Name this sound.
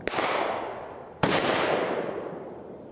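gunshot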